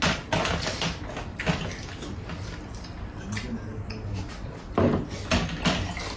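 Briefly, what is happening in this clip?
Eating by hand: wet squelching as fingers mix rice into curry gravy and scoop it up.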